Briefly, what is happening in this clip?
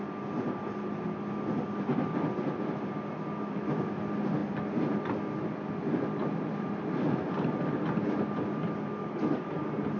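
JR East 205-series electric train heard from inside motor car MoHa 205-608, running at a steady speed with a steady even-pitched hum over a continuous rumble. Wheels click and clack over the rails.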